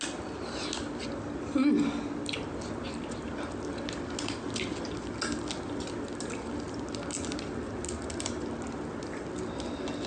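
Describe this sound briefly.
Close-up eating sounds of boiled crab and shrimp: wet chewing and sucking.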